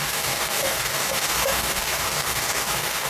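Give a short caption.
Stir-fried perilla leaves sizzling steadily in a pan, with faint scattered crackles.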